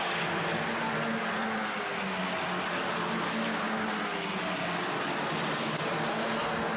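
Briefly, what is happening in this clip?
Several Formula 4 single-seaters with Abarth 1.4-litre turbo four-cylinder engines running at racing speed together, their overlapping engine notes making a steady, loud drone with small rises and falls in pitch as they pass.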